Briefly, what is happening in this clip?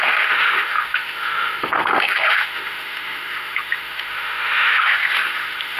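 Oil-centrifuge parts being washed by hand in a metal bucket of liquid: uneven splashing and sloshing.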